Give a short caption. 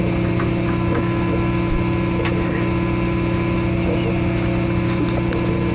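Steady electrical hum, even and unchanging throughout, with a few faint ticks and small noises above it.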